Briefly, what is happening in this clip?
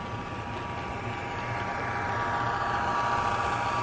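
HO scale model freight train running on the track.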